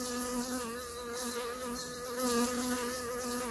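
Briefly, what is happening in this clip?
Honeybee buzzing in a steady hum close by.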